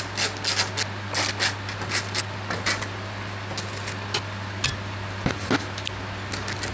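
Hand screwdriver turning the small screws of a table saw throat plate: a run of short scratchy clicks, then two sharp clicks about five and a half seconds in.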